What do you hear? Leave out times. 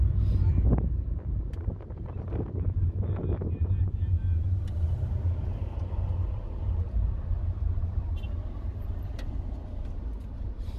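Steady low rumble of a Chevrolet's engine and road noise heard inside the moving car's cabin.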